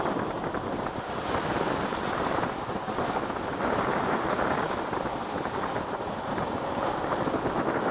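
Wind rushing over the microphone with the steady roll of urethane longboard wheels on asphalt at downhill speed, growing a little louder near the end.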